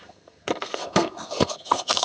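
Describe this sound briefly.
Cardboard trading-card box being opened and a foil-wrapped card pack pulled out and set down: foil wrapper crinkling among quick taps and scrapes on cardboard, with short pauses.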